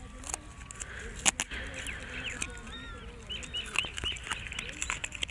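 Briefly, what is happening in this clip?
Puppy chewing and crunching on cut green fodder stalks: a string of small, irregular crunches and clicks.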